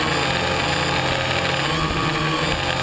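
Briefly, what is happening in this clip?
Quadcopter's electric motors and propellers heard from its onboard camera: a loud, steady whine of several tones whose pitch wavers slightly as the throttle changes.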